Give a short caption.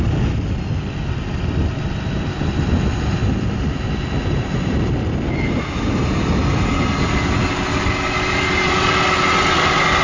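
A Ford 6.0L V8 turbo diesel runs steadily to drive the hydraulics while the Palfinger PSC3200 crane is worked.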